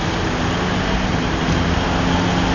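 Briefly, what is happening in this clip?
Road traffic of cars idling and creeping forward in a queue, a steady engine-and-tyre rumble.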